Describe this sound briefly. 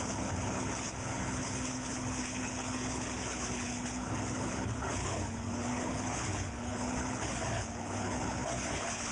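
Timberwolf S426 Turbo Shredder's diesel engine running steadily at working speed, its pitch dipping briefly several times as it takes load.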